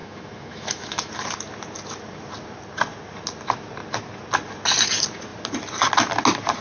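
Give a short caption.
Homemade slime being squeezed and pressed into a small plastic tub by hand, giving scattered small clicks and crackles.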